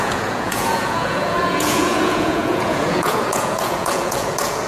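Sharp taps during junior badminton play: one under a second in, then a quick run of about six ringing taps a quarter-second apart, over steady voices in the hall.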